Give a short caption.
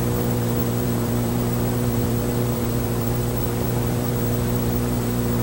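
Steady electrical mains hum with a faint hiss, the background noise of an old videotape recording.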